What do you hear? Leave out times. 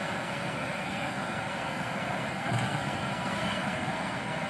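Kobelco SK200-8 Super XM excavator's diesel engine running hard under hydraulic load.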